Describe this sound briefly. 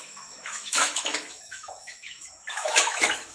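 Water sloshing and splashing irregularly as people move through floodwater in a cave passage.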